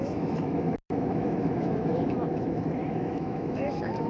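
Steady roar of jet engine and airflow noise heard inside the cabin of an Airbus A320-family airliner in flight, with a faint steady hum running through it. The sound drops out briefly about a second in.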